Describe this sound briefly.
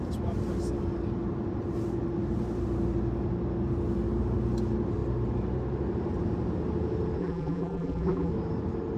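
Steady road noise inside a car's cabin while driving at highway speed: a constant low rumble of tyres and engine with a steady hum.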